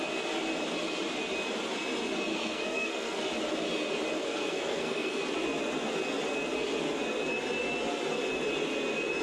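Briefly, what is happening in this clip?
Kirby upright vacuum cleaner running with its carpet shampooer attachment, scrubbing foam into a carpet.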